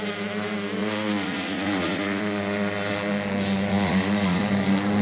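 Motocross bike engines running as the bikes race on sand: a loud, steady engine note that wavers slightly up and down with the throttle.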